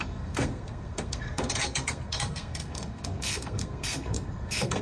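A hand tool tightening a fitting on an aluminium tube frame, making irregular small clicks and scrapes of metal on metal.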